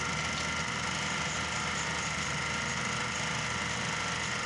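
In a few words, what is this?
engine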